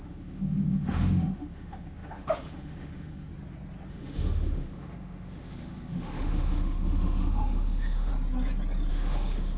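Off-road 4x4's engine revving in short bursts, then held at a steady, heavier load for the last few seconds.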